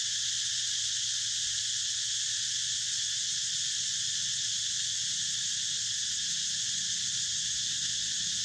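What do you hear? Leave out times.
A loud, steady chorus of insects: a shrill, high buzz that holds without a break.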